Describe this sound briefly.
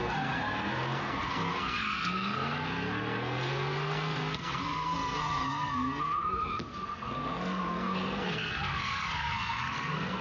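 A car doing donuts: its tires screech without a break while the engine revs up and down over and over.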